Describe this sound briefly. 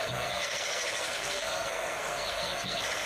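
Small birds chirping and twittering, many short high calls overlapping, with several spells of rapid trilling.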